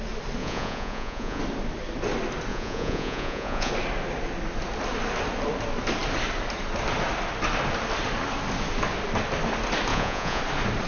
Soundscapes > Indoors
AMBPubl People viewing sculptures at an art gallery with creaking boards, Ronneby, Sweden
Recorded 14:56 04/05/25 Inside the Ronneby culture center, there’s a touring Swedish sculptors' installation which is placed in the largest hall. People take informational papers and walk around and converse while observing the works. There’s plenty of creaking from the wooden floorboards and reverb in the hall. Zoom H5 recorder, track length cut otherwise unedited.
Art, Boards, Creaking, Culture, Echo, Field-Recording, Floor, Gallery, Hall, Murmur, Papers, People, Reverb, Ronneby, Sweden, Swedish, Talking, Walking, Wooden